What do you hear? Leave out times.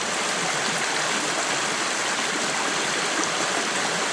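Shallow rocky beck rushing and splashing over stones in a steady rush of water.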